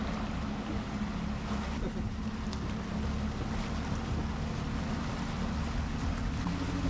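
Suzuki outboard motor running steadily at trolling speed, a low even hum, with wind and the boat's wake rushing past.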